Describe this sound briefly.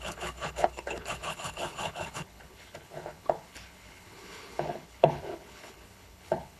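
A trigger spray bottle squirting several times in quick succession.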